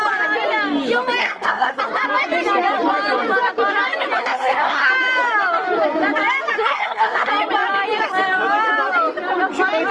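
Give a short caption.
Many voices talking and calling over one another at once in a packed room, a continuous din of overlapping chatter with no pause.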